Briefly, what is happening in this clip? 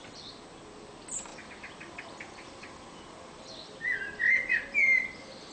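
Male common blackbird singing.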